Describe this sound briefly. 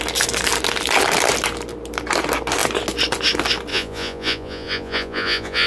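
Foil wrapper of a trading-card booster pack crinkling and tearing in the hands, with short rustling scrapes as the cards inside are slid out and handled.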